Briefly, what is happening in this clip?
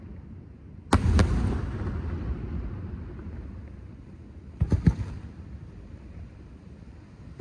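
Firework display.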